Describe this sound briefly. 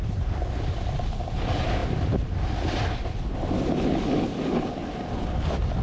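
Wind buffeting the microphone of a camera carried by a skier moving down a groomed piste, a steady rushing. Ski edges scrape and hiss on the snow now and then through the turns.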